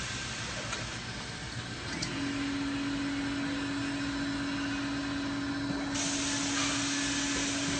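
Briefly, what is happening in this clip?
Robotic assembly cell running.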